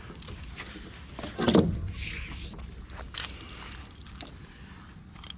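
A magnet with rusty rebar stuck to it being handled on a wooden deck: a heavy knock about one and a half seconds in, then a few light clinks and scrapes of metal, over a steady low rumble.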